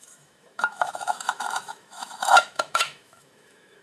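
A clear plastic catch cup's lid being pressed and clicked shut: a run of hard plastic clicks and rattles with a thin squeak of plastic rubbing on plastic, lasting about two seconds.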